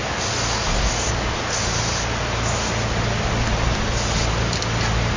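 Aerosol spray paint can hissing in four short bursts as a graffiti piece is sprayed onto a freight car, over a steady low rumble.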